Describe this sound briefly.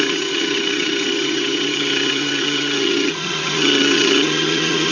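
Clarke bench belt-and-disc sander running, sanding a wooden box, with a steady hum whose pitch shifts several times as the work is pressed on and lifted off.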